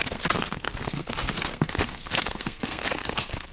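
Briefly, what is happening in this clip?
Crisp packet being crinkled and rustled, a loud, dense run of crackles that goes on without a break.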